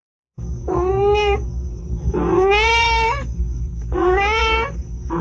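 A domestic cat meowing four times, starting about half a second in, each meow a drawn-out call that bends up and down in pitch; the last one is rougher.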